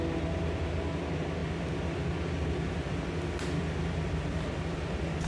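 Steady low mechanical hum with a hiss over it, like a running fan. A light click comes a little under three and a half seconds in and a couple more near the end.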